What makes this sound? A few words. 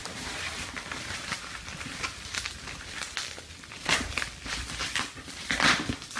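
plastic packaging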